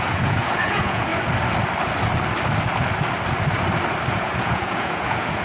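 People eating rice by hand from stainless steel plates: irregular soft knocks and small clicks of fingers working food on the plates, and chewing, over a steady background hiss.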